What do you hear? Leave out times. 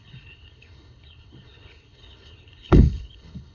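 Young chickens peeping and chirping faintly inside a wooden coop.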